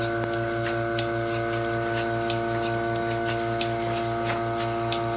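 Surge bucket milking machine running: a steady hum from the vacuum system with a light rhythmic pulsing, and the pulsator clicking about once every two-thirds of a second as it milks the cow.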